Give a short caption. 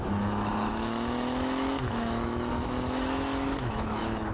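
Alfa Romeo Giulia Quadrifoglio's twin-turbo V6 accelerating hard through the gears.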